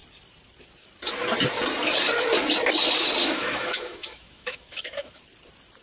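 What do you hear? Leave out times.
Drill press boring into a wooden block with a carbide-tipped tile circle-cutting bit.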